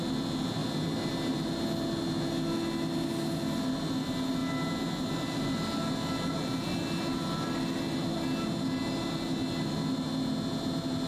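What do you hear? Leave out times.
MultiCam 5000 Series CNC router spindle running and cutting through a plywood sheet: a steady, loud whine and rush.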